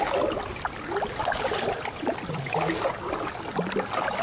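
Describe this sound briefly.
Paddling a canoe on calm water: the paddle dipping and pulling, with splashes, drips and small sharp clicks, over a steady high-pitched whine.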